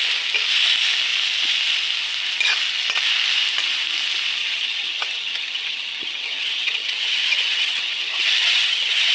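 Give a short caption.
Sliced onion sizzling in hot oil in a steel kadai as it is sautéed, with a metal spatula stirring and now and then clicking against the pan.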